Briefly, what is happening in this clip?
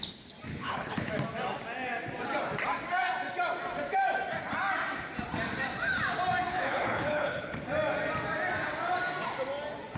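Basketball game sounds in a large gymnasium: voices of spectators and players calling out throughout, over a basketball bouncing on the hardwood court.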